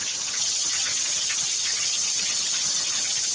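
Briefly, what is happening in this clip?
Steady rain: an even, high hiss with scattered ticks of individual drops.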